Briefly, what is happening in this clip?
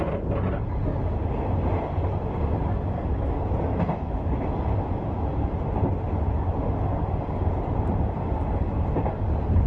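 Electric train running at speed, heard from inside the driving cab: a steady rumble of wheels on rails and running gear, with a few sharp clicks along the way.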